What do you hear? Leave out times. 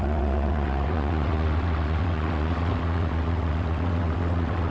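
Paramotor engine and propeller running steadily in flight, a constant low drone with rushing air over it.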